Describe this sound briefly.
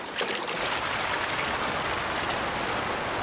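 Rushing creek rapids.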